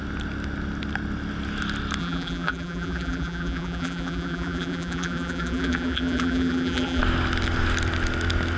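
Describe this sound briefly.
Can-Am ATV engine running under way.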